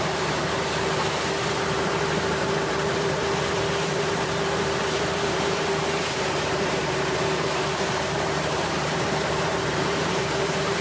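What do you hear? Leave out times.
A riverboat's engine running steadily while underway, holding one pitch, over the rush of choppy water and wind.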